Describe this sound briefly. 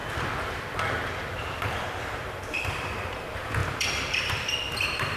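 Game play in a gym: a ball bouncing and thudding on the court.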